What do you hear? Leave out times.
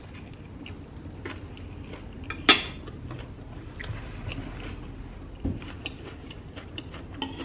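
Close-up eating sounds: steady chewing with small crunches, and metal cutlery clinking against a ceramic plate and bowl a few times.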